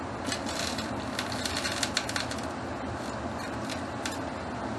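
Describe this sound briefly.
Kitchen handling sounds.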